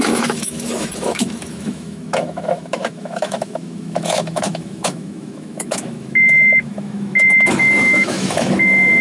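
Car ignition key and keyring clicking and jangling after the engine shuts off, then the dashboard warning chime giving short, high, steady beeps about once a second with the ignition on and the engine stopped.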